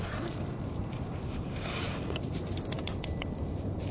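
Young puppies moving about, their paws and claws pattering and scrabbling on the floor, with a few light clicks between about two and three and a half seconds in.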